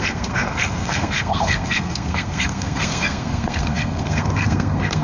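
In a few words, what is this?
duck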